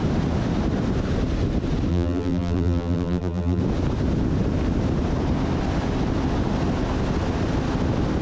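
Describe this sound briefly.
Wind rushing over a GoPro microphone on a moving Kawasaki ZRX1100 motorcycle. Under the wind, the bike's inline-four engine keeps a steady, faint hum.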